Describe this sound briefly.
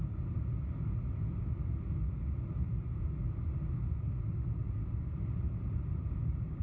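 Steady low roar of Boeing 747-400 cabin noise from a window seat over the wing, with engine and airflow noise during the descent with flaps partly extended.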